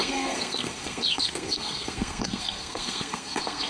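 Footsteps on a hard floor, with one heavier thump about two seconds in, while small birds chirp repeatedly.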